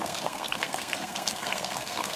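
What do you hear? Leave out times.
Breaded bacon cordon bleu deep-frying in hot oil in an electric deep fryer: the oil bubbles and crackles steadily and densely, the fryer set near full heat.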